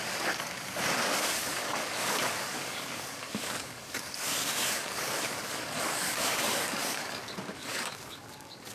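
Nylon tent rain fly rustling as it is pulled and shifted over the tent frame, in several swells, the loudest about a second in, with a few light knocks and clicks; it settles down near the end as the strap is fastened.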